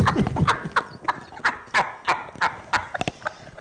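Hearty laughter with quick, repeated hand claps or slaps, about four to five a second, fading near the end.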